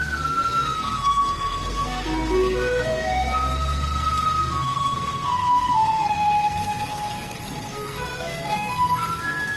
No. 42號, Fuhou Street, North District, Hsinchu City, Taiwan - East Fountain in the Moat Park
Along the water's edge in the moat park, a basic fountain splashes near a bridge. A garbage truck plays its tune as it drives down the street. Unidentified animals make a ruckus from several floors up inside an apartment building. Stereo mics (Audiotalaia-Primo ECM 172), recorded via Olympus LS-10.
臺灣省, 臺灣